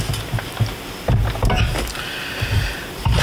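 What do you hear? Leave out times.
Heavy metal clunks and knocks as a removed truck turbocharger and cast-iron exhaust manifold assembly is handled and shifted on a metal stand.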